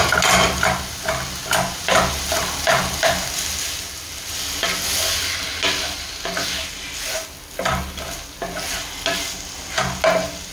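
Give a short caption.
Wooden spatula stirring and scraping a minced meat, onion and rice mixture around a speckled nonstick frying pan, in a series of uneven strokes, while the mixture fries with a soft sizzle over gentle heat.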